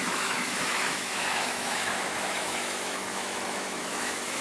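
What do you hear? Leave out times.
Water spraying hard onto a car's bonnet.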